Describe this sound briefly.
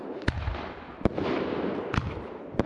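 Firework cake (compact) firing a rapid series of aerial shots.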